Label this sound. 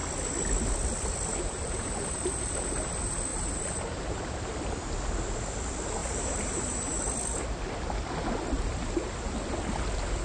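crickets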